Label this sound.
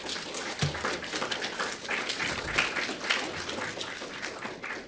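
applause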